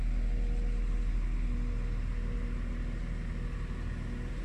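Northern class 195 diesel multiple unit pulling away from the platform, a steady rumble and hum of engine and wheels close by. Near the end a rising tone sets in as the train accelerates.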